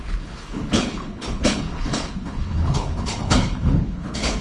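Footsteps walking across a wooden floor, roughly two steps a second.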